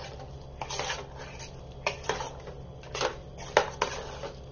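Metal spoon stirring a thick vegetable mixture in a metal pressure cooker, scraping and clinking against the pot in about eight irregular strokes.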